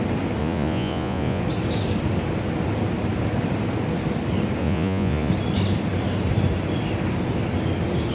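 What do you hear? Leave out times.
Bird calls over a steady rushing noise. Many short, high chirps are scattered throughout, and a few brief, lower single calls come now and then from the flamingo flock and small birds around the pond.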